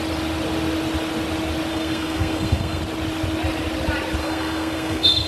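Basketball game in a gym hall: a steady mechanical hum, like the hall's fans, runs under scattered footfalls and ball thuds. A brief high squeak comes about five seconds in.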